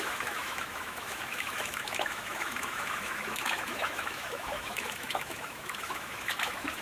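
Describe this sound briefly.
Water splashing and rushing as racing kayak paddles cut the water, a dense, continuous wash of splashes and spatters with no steady beat.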